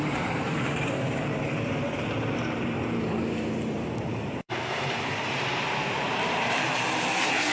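Stock-car V8 engines of a NASCAR Pinty's Series field running past at the track, a low, dense drone at first. After a sudden brief dropout about halfway through, the sound comes back louder and brighter as the pack accelerates past for a green-white-checker restart.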